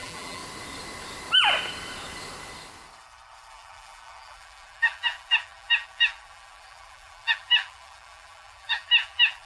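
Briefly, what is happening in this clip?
Eastern screech owl calling.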